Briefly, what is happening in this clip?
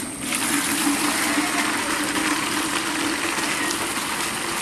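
Tube-well water pouring steadily from a pipe and a hose, splashing into a large pot of water and onto the ground.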